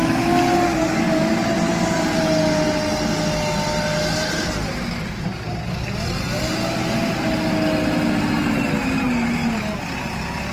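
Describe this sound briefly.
JCB 3DX backhoe loader's diesel engine running and being revved up and down as the loader works the sand pile, its pitch repeatedly climbing and falling.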